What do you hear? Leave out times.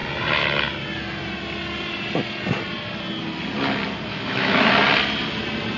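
MSH Protos 500 electric RC helicopter in flight: a steady whine of the motor and rotor whose pitch bends slowly up and down as it moves about the sky.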